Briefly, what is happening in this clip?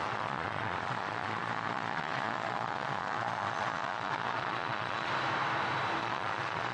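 Jet airliner's engines passing.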